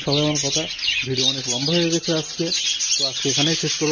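A colony of budgerigars chattering and chirping continuously, many high, short calls overlapping, with a man's voice talking over them.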